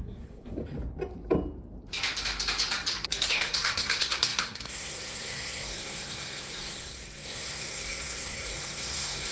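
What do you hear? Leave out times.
Aerosol spray-paint can spraying in long steady hisses.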